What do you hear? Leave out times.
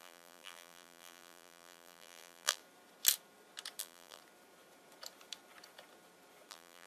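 Scattered small clicks and taps of hands handling wires and plastic parts inside an opened electric pressure washer.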